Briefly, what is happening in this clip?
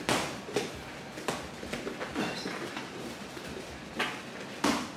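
Boxing gloves smacking as punches land in a sparring exchange: about seven sharp thuds, unevenly spaced.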